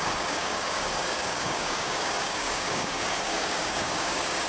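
First Great Western Class 158 diesel multiple unit running past at close range: a steady, even rush of diesel engine and wheel-on-rail noise.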